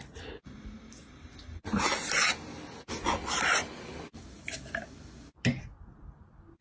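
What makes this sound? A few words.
sizzling food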